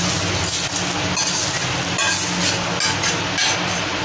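Hot oil tempering of mustard seeds, urad dal, dried red chillies and asafoetida sizzling as it is tipped from a small steel pan into cooked spinach and dal in a clay pot. A steel ladle clinks against the pan several times.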